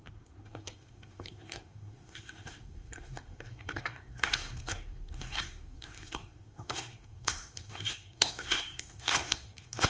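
Fingers squeezing and pulling thick slime in a plastic mould, giving sticky crackles and pops. They are sparse at first, come quicker and louder from about three and a half seconds in, then stop abruptly shortly before the end.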